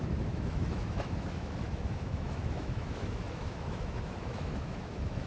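Wind buffeting the microphone over the low, steady rumble of a Boeing 737-700's CFM56-7B turbofan engines, fading slightly as the jet flies away on final approach.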